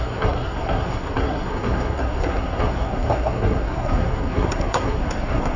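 A scooter's fuel filler cap being closed, with light plastic clicks and one sharp click about four and a half seconds in as the cap is pressed shut, over a steady low background rumble.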